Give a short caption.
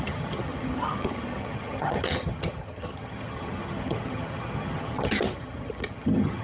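A small plastic lotion bottle and a toilet paper roll being flipped and landing, with a series of sharp knocks on a hard tile floor.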